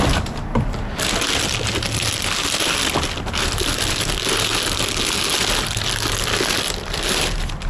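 Plastic bag crinkling and rustling on and off as a new water pump is pulled from its box and unwrapped.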